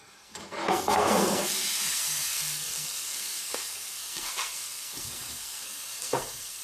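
A pot of rice and water is set down with a clatter on a hot electric hob plate about a second in. It is followed by a steady sizzling hiss that slowly fades, with a few small ticks.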